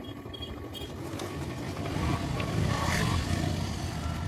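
A motor vehicle's engine going past: a low rumble that swells to its loudest about halfway through and then fades. A few light metal clinks come in the first second.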